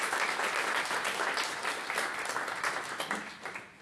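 Audience applauding, with the clapping tapering off toward the end.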